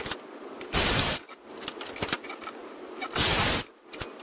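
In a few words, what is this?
knitting machine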